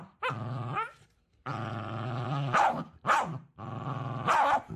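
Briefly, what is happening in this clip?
Small white dog growling in play with a plush toy clamped in its mouth.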